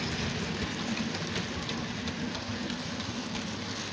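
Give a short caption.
OO gauge model freight train running along the track: a steady rumble and rattle of the wagon wheels, with fine clicks over the rail joints.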